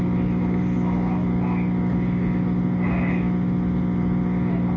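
Aquarium filter humming steadily: a constant low electrical hum.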